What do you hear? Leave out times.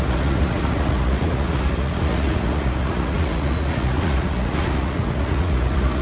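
R68A subway train running through the station, its wheels clacking over rail joints with scattered sharp clicks.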